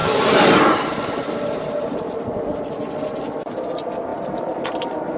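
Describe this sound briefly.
Hand ratchet clicking and scraping as the stator cover bolts are snugged down by hand.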